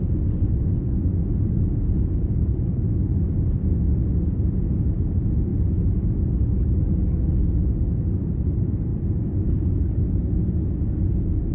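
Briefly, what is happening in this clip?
A steady low rumble inside a jet airliner's cabin as it moves along the runway for takeoff: engine noise mixed with the rumble of the plane rolling on the ground.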